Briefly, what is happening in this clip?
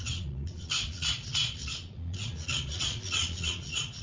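A blade scraping along a thin bamboo kite spine, shaving it thinner in many short, repeated strokes with brief pauses.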